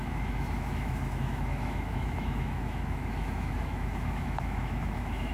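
Steady low background hum with a faint high whine, and one short sharp click about three-quarters of the way through.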